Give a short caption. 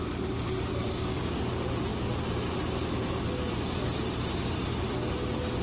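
New Holland combine harvester running steadily under load, its engine and threshing machinery making a continuous heavy drone while the unloading spout blows chaff out onto the ground.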